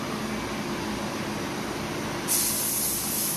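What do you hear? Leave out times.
Haas VF-2 CNC vertical mill running a program: a steady machine hum.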